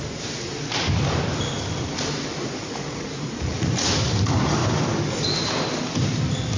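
Dull thuds of punches, kicks and footwork from two fighters in a full-contact kempo sparring bout. The thuds come a few at a time, with the loudest cluster about three and a half seconds in as the fighters close and clinch.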